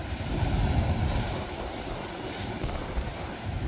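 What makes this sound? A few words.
ocean waves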